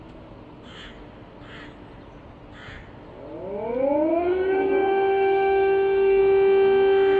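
Air raid siren winding up about three and a half seconds in: its pitch rises over a second or so, then holds as a steady, loud wail.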